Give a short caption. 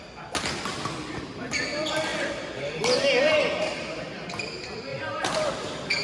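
Badminton rackets striking a shuttlecock during a doubles rally.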